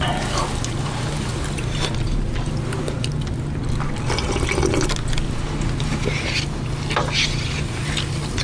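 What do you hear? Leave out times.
People eating: slurping and sipping from bowls of soup, with short clicks of chopsticks and containers, over a steady low hum.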